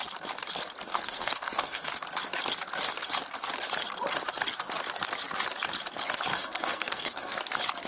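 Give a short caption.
Police duty gear and keys jingling and rattling, with rubbing and knocking on a chest-worn body camera, as the wearer moves quickly on foot: a dense, irregular clatter.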